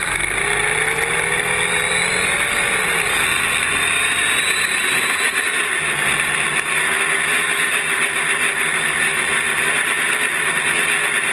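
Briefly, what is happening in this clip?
Quadcopter's electric motors and propellers starting up and running, heard from a GoPro mounted on the drone itself. The sound cuts in suddenly.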